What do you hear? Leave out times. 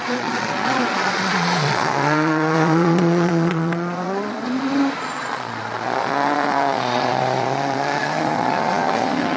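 Rally cars driven hard one after another through tight turns: engines revving up and dropping back again and again as they change gear, with tyres squealing.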